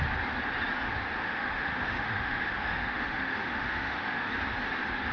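A huge mixed flock of greater white-fronted geese and bean geese in flight, thousands of calls merging into one loud, steady din with a low rumble underneath.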